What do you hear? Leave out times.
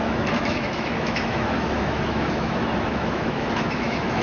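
Haas wafer production line running: a steady machine hum and rumble from the conveyors and drives.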